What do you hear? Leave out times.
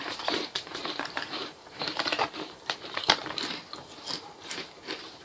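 Crisps being bitten and chewed with irregular short crunches, mixed with the plastic crisp packet crinkling.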